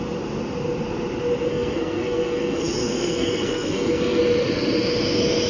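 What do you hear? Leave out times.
Class 390 Pendolino electric train moving off along the platform, its traction motors giving a whine that rises in pitch as it gathers speed, over a steady rumble from the train.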